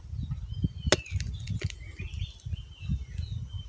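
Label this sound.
birds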